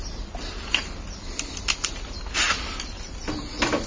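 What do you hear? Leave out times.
A few short clicks and knocks as the screwdriver and screw are set against the appliance's metal side.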